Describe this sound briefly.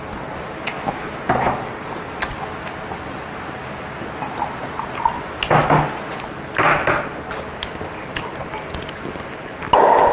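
Glass soju bottle and drinking glass being handled and poured from. There are scattered light clicks and a few sharp glassy knocks and clinks.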